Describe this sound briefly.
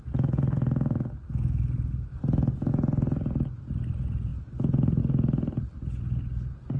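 F2 Savannah cat purring loudly.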